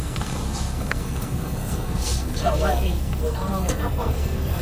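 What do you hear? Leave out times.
Steady low rumble of a moving vehicle heard from inside it.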